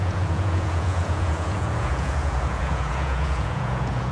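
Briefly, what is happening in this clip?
An intercity coach passing on a highway.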